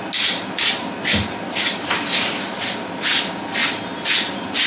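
A grooming brush raked through a Great Pyrenees's thick double coat, about ten quick swishing strokes at roughly two a second.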